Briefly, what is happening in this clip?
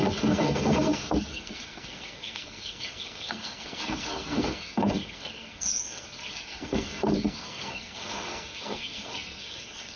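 Corrugated roofing sheets being handled and laid on a bamboo roof frame: scattered knocks and scrapes.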